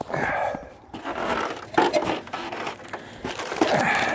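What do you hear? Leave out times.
Spruce boughs rustling and crunching as they brush against the recording phone, in several bursts.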